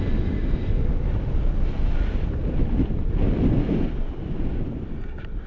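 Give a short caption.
Airflow buffeting the microphone of a pole-mounted camera during a tandem paraglider flight.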